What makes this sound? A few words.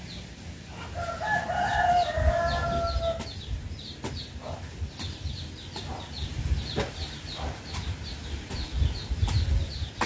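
rooster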